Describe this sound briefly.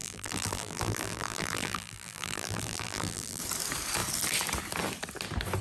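Clear gridded vinyl transfer tape being peeled off freshly laid vinyl decal letters, crackling and crinkling irregularly as it lifts away and bunches up.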